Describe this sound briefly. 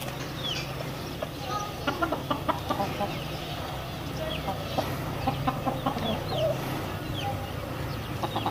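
Chickens in a flock clucking softly and intermittently, with many short high chirps scattered through and a faint low hum underneath.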